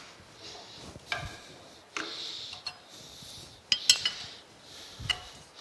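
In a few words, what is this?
hammer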